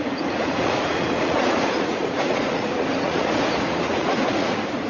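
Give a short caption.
Enclosed autorack freight cars of a CN train rolling past close by: a steady, loud rumble of steel wheels on rail, with irregular clacks as the wheels cross rail joints.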